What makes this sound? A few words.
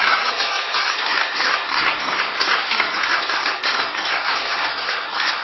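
applause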